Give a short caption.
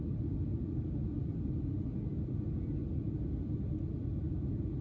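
Steady low rumble of cabin noise inside a Boeing 737-800 in flight, from its engines and the air around the airframe, unchanging throughout.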